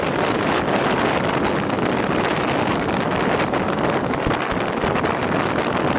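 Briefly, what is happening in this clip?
Wind rushing over the microphone with road and engine noise from a motor scooter on the move.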